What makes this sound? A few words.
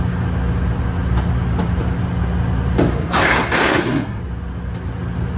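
impact driver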